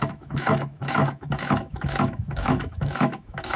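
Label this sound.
ratchet spanner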